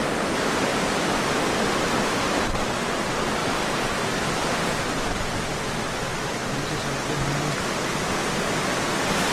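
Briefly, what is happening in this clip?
Steady rush of white water pouring and tumbling over rock at a waterfall.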